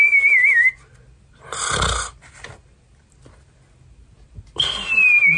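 A man's mock snoring: a whistled breath out that slides down in pitch and ends in a warble, a short snoring breath in, then after a pause a second falling, warbling whistle.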